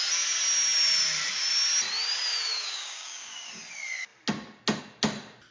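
Angle grinder with a cut-off wheel cutting into a mounting tab on a steel motorcycle frame, its whine falling away as it winds down about four seconds in. Then six quick hammer blows, a little over two a second, knock off the part-cut tab, which has been cut only deep enough to break off.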